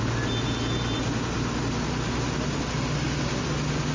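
Bus engine running steadily, heard inside the cab, under a constant hiss of rain and road noise; the engine note rises a little near the end.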